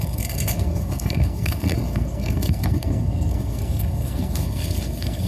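A few short crunchy scrapes and clicks of sandbox sand being handled, over a low steady rumble.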